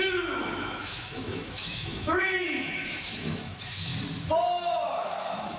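Shouted count calls for a kicking drill, one about every two seconds, each rising and falling in pitch and echoing in a large hall.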